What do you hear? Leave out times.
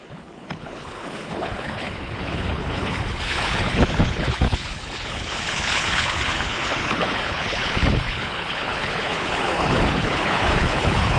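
Wind buffeting the microphone of a kayak's deck-mounted action camera, with sea water rushing and splashing along the hull as the sea kayak rides rough waves.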